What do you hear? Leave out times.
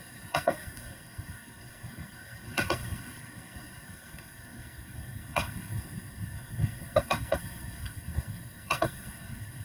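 Computer mouse clicking, single and quick double clicks at an uneven pace, over a faint steady high-pitched whine.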